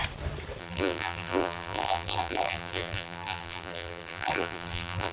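Dry baked clay being broken and chewed: a loud crackling crunch right at the start, then scattered short, sharp crunches, with one more near the end.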